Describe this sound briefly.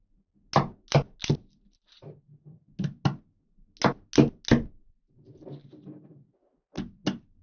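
Small neodymium magnet balls clicking sharply against one another as blocks of them are handled and snapped together, in quick runs of several clicks with short pauses between, and quieter rubbing between the runs.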